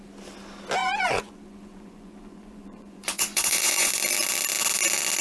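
Gasless MIG welder (Clarke Mini MIG 130EN with 0.9 mm flux-cored wire, on its lowest setting) laying a test weld on scrap sheet steel to dial in the power and wire feed: a brief crackle as the arc strikes about three seconds in, then about two seconds of steady crackling arc that cuts off abruptly. A short high-pitched call sounds about a second in.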